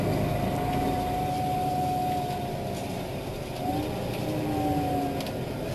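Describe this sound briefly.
Mercedes-Benz Citaro city bus driving: diesel engine drone with a drivetrain whine that rises and drops several times.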